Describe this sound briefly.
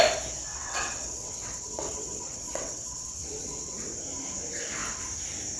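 Steady high-pitched chirring drone in the background.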